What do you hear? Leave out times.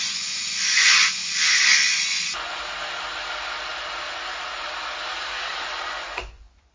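Small wood lathe spinning a wooden spindle while a turning chisel cuts it, a steady scraping hiss of wood being cut away.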